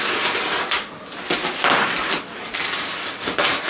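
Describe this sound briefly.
A knife slicing along a carton wrapped in packing tape, in several scraping strokes with rustling of the tape.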